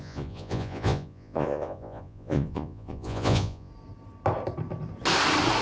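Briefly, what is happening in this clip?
Art supplies handled on a wooden desk: a scatter of small knocks and thunks as paint tubes and tools are picked up and set down.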